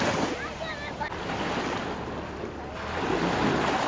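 Small waves washing onto a sandy beach in calm bay water, the surge swelling briefly near the start and again near the end, with faint distant voices.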